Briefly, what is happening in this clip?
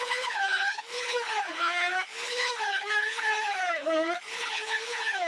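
Compact trim router running at a high whine and cutting along the edges of a hardwood board, its pitch sagging again and again as the bit bites into the wood and recovering between passes.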